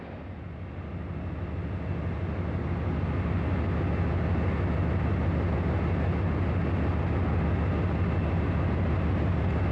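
InterCity 125 (HST) Class 43 diesel power car idling at a standstill: a steady low engine hum with a thin, steady high tone over it, growing louder over the first few seconds and then holding even.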